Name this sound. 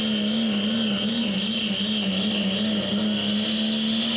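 diesel engine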